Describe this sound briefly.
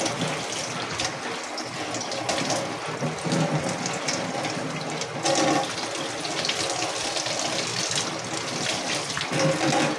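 Kitchen tap running into a steel sink while raw chicken pieces are rinsed by hand under the stream, water splashing unevenly.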